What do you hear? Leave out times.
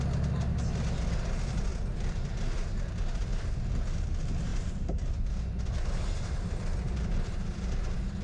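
Bus engine and road noise heard from inside the moving bus: a steady low drone with an even rushing hiss over it.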